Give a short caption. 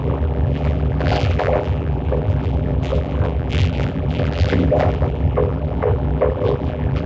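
Irregular knocks, taps and clinks of cake-decorating tools, tubs and bottles being handled on a worktop and cake turntable.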